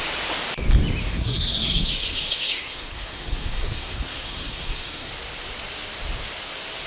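Gusts of wind rumbling on the microphone with leaves rustling, and a bird singing briefly about half a second in: a quick trill of repeated high notes lasting about two seconds.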